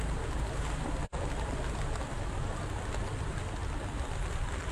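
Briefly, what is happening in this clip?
Steady rain over a flooded street, with a low rumble underneath.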